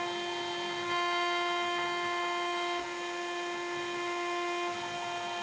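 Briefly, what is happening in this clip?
1.5 kW CNC router spindle running at a steady high whine while its bit cuts into an acrylic cylinder.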